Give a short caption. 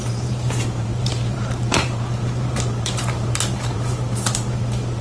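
Trading cards being handled and set down on a tabletop: faint scattered taps and slides.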